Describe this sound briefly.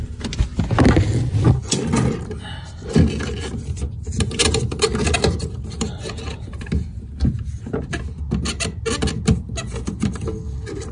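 Gloved hands rubbing, scraping and clicking against the plastic fuel pump module and its hose clips in the tank opening, with irregular knocks throughout.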